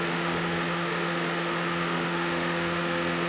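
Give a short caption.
Steady hum made of several fixed low tones over a hiss, unchanging throughout.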